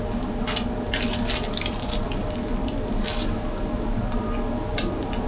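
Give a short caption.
Paper crinkling and rustling in short scattered bursts as a tattoo stencil sheet is pressed and smoothed onto skin with gloved hands, over a steady low hum.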